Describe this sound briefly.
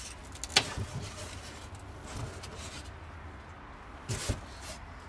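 Scattered handling knocks and rustles around a broken styrofoam box.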